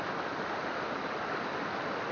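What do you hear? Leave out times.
Mountain river water flowing in a steady, even rush.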